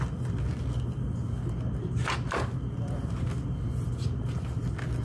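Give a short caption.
Pages of a spiral-bound planner being turned by hand.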